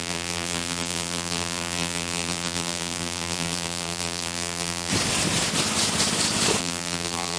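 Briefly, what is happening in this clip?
Irrigation sprinklers spraying water over a field: a steady hiss of spray with a fine, even rattle, and a steady low hum underneath.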